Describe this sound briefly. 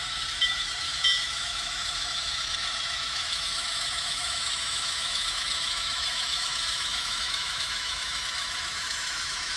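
Sound decoder in an HO scale Rapido 44-ton switcher playing its diesel engine sound through the model's small speaker: a steady, crisp engine running with the cylinders firing.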